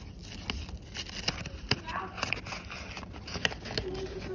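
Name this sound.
paper wrapping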